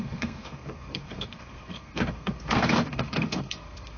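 Hands working an airsoft rifle's fittings: a run of clicks and rattles from about two seconds in, loudest near three seconds, then two sharp clicks near the end, as the scope is taken off the top rail.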